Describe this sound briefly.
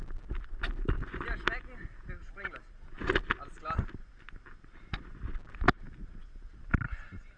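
Irregular knocks and clanks of shoes and hands on a steel crane ladder and grating steps during a climb, with voices talking in the background.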